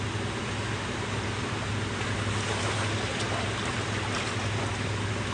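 Small sea waves washing and foaming over shoreline rocks: a steady rush of surf, with a steady low hum underneath.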